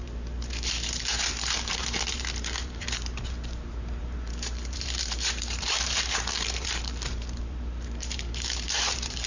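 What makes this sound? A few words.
card pack wrapper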